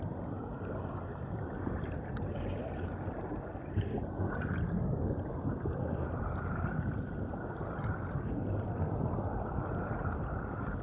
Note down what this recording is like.
Recorded in stereo with two hydrophones and an H4n recorder.